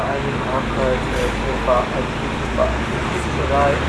Berlin: Vermessungspunkt Friedelstraße / Maybachufer - Klangvermessung Kreuzkölln ::: 07.07.2012 ::: 01:04